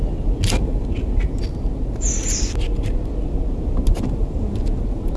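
Small handling clicks as fingers work a Bluetooth speaker's circuit board and its ribbon-cable connector, over a low steady rumble. A brief high chirp sounds about two seconds in.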